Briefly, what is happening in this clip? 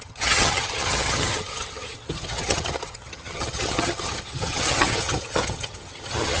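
Plastic trash bags, plastic wrap and cardboard rustling and crinkling in irregular bursts as hands rummage through garbage in a dumpster.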